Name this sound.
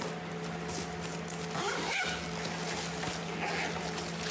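zipper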